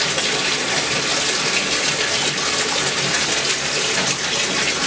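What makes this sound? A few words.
shower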